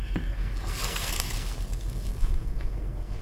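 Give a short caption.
Steady low drone of a party boat's engine under wind noise.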